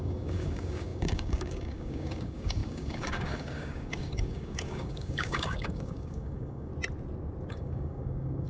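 Light water slosh and drips as a bass is lowered by hand into the lake and let go, with scattered clicks and a knock about a second in, over a steady low hum.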